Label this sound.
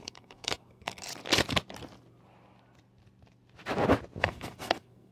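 foil wrapper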